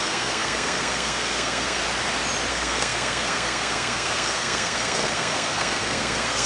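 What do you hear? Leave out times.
Steady, even rushing hiss of outdoor ambience.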